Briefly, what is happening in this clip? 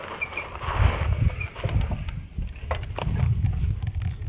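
Electric bike rolling over a rough dirt road: tyres on gravel with scattered knocks and rattles from the bike, over a low uneven rumble.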